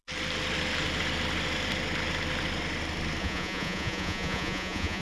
Sound effects > Other mechanisms, engines, machines
clip auto (21)
Auto, Avensis, Toyota